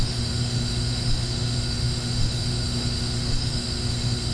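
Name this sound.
hum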